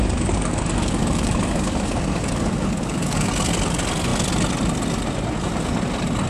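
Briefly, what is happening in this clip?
Diesel locomotive hauling passenger coaches past and away around a curve.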